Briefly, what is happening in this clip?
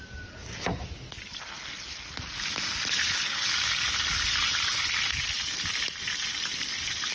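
Oil sizzling steadily as a whole fish fries in a flat pan over a wood fire.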